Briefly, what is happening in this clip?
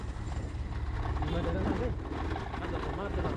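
Motorcycle running at low speed over a rough dirt track, a steady engine rumble heard from the rider's seat, with a person's voice going on over it throughout.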